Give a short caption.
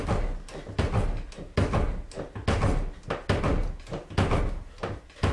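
Reloading press being short-stroked up and down to stretch a .45-70 brass case in a case-stretcher die.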